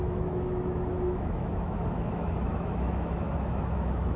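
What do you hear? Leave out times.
Cabin noise inside a New Flyer Xcelsior XDE60 diesel-electric hybrid articulated bus cruising steadily.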